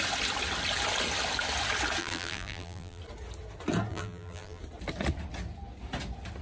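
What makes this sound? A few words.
boiling liquid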